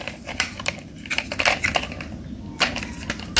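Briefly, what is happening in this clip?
Large hollow plastic Mega Bloks building blocks clattering and clicking as they are handled and pressed together, with irregular sharp knocks throughout.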